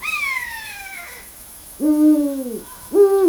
Gruta, Lithuania
little zoo's inhabitants, eagle-pwl